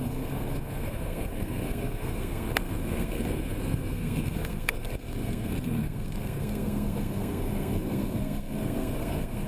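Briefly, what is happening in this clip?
Subaru Impreza WRX STI's turbocharged flat-four heard from inside the cabin, its pitch rising and falling over and over as the car accelerates and lifts through corners, over steady road and tyre noise.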